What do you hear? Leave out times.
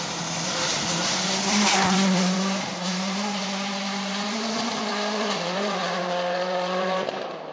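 Rally car engines at full throttle on a gravel forest stage, shifting up through the gears with pitch rising and dropping at each change.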